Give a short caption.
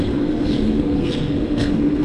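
Small birds chirping.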